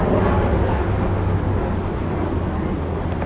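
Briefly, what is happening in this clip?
City street traffic noise: a steady vehicle rumble with a low hum, and short high-pitched squeals coming and going over it.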